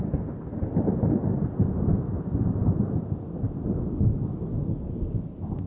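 Distant thunder rolling and crackling low, with a sharper crack about four seconds in, then fading away near the end.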